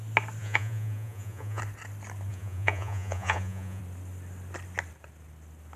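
Close handling noise: a low rumble with about seven sharp clicks scattered through it, the rumble dropping away about four and a half seconds in.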